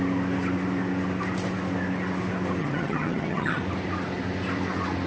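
Caged live chickens clucking and squawking in short scattered calls, over a steady low mechanical hum.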